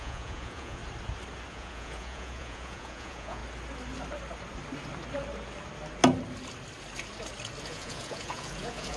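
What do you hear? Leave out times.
Rainwater trickling and dripping through a downpipe rainwater filter, with faint voices in the background.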